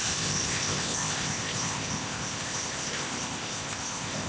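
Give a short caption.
Steady low background rumble with a few faint ticks.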